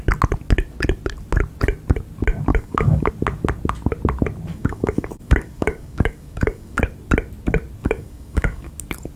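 Wet mouth sounds made close on a microphone: quick tongue clicks and lip smacks, several a second, in an unbroken run.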